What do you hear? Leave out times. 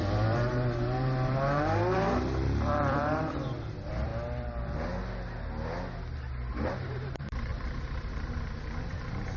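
Historic rally cars launching from a stage start line one after another. Each engine revs hard and climbs up through the gears as the car pulls away.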